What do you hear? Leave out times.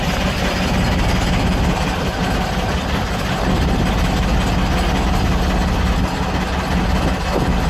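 A boat's engine running steadily with a low, even hum.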